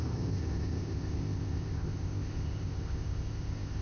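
Cabin noise of a Boeing 767-300ER on final approach, heard from a window seat over the wing: a steady low rumble of airflow and its Rolls-Royce RB211 engines.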